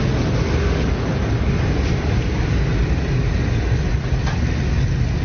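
Steady, loud low rumbling background noise, even throughout with no distinct events.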